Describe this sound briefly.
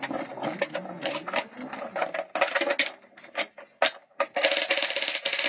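Handling noise of wooden frame boards, bar clamps and a metal speed square on a workbench: an irregular run of clicks, knocks and rattles, with a few short pauses.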